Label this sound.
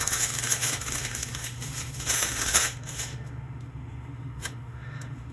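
paper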